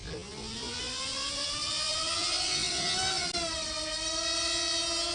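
Parrot Swing minidrone's four propeller motors spinning up with a rising whine as it lifts off, settling into a steady hover whine about three and a half seconds in.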